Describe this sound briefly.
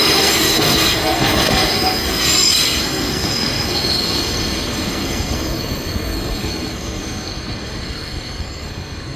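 JR DE15 diesel-hydraulic locomotive hauling a train of passenger coaches past at close range, with engine drone and high-pitched wheel squeal on the curve.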